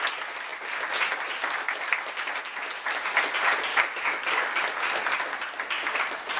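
A group of people applauding, with steady, dense hand clapping.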